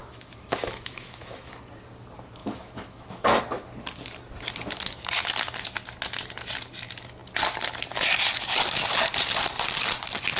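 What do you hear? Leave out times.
Plastic wrapping on a sealed box of trading cards crinkling and tearing as it is opened by hand.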